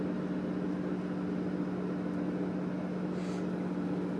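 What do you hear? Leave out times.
Diesel passenger train running, heard from inside the carriage: a steady rumble with an engine drone.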